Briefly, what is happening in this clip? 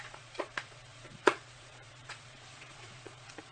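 Plastic Red Ranger helmet knocking and clicking as it is worked down over a head and adjusted by hand.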